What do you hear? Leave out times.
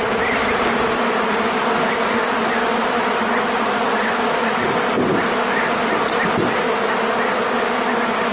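A mass of honeybees buzzing steadily around an opened hive, stirred up as the honey frames are shaken and brushed clear of bees.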